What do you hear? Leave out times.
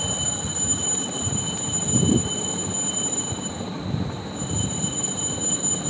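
Eggplant strips frying in a wok, turned and scraped with a metal spatula: an irregular low scraping over a hiss.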